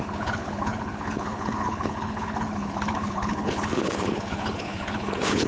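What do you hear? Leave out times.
Tractor engine running steadily as it pulls a seed drill through a stubble field, a constant low hum with a fast even pulse.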